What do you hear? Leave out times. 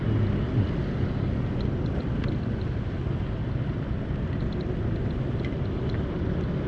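Honda Vario 125 scooter riding along with its engine running steadily under a constant rush of wind and road noise.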